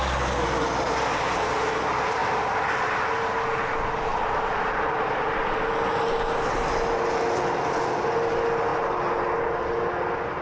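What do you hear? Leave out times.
Cars and trucks passing on a multi-lane road: tyre noise with a steady engine tone underneath.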